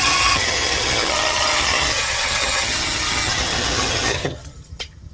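Cordless drill running as it bores pilot holes through softwood bed slats, its whine shifting pitch as the trigger and load change. It stops about four and a half seconds in, leaving a few light clicks.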